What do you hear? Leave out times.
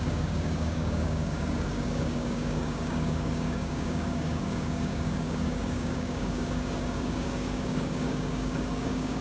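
Multicrop thresher running steadily under load while threshing dry crop stalks: a dense, even machine drone with a steady hum.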